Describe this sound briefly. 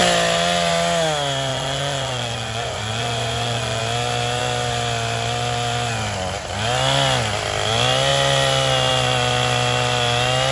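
Husqvarna 460 two-stroke chainsaw cutting through a log, its engine pitch rising and sagging as the chain bites, with several brief drops in pitch between cuts.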